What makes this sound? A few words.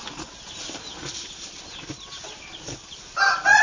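rooster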